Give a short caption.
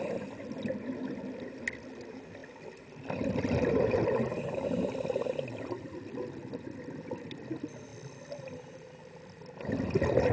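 Scuba diver breathing through a regulator underwater.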